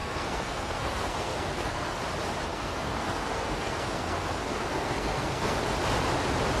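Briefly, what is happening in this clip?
Category 4 hurricane wind and wind-driven rain.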